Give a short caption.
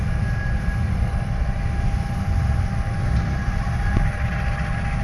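Steady low rumble with a faint steady whine from a distant CC201 diesel-electric locomotive idling at the head of a passenger train, ready to depart.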